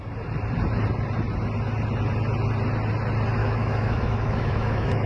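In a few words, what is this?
vehicle engine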